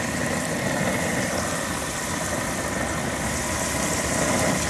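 Egg rolls frying in hot oil in a cast iron skillet, a steady sizzle, over the steady running of an outdoor propane burner beneath it.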